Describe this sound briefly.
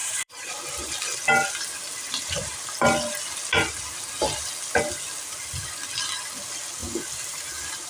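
Chopped onions frying in oil in a metal wok with a steady sizzle.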